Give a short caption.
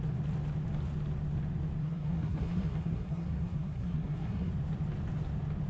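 City bus interior while riding: a steady low drone of the drivetrain and road noise.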